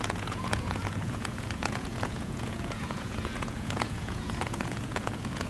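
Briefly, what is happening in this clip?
Steady rain falling, with many sharp ticks of drops striking nearby surfaces.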